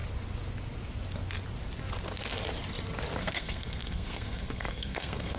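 Light rustling with scattered sharp clicks and ticks, clustered about one and a half, two and a half and three and a half seconds in, from hand and turtle movement on dry soil, grass and a plastic feeding tray.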